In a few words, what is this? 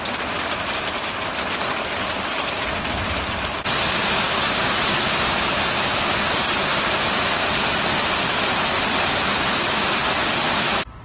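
rain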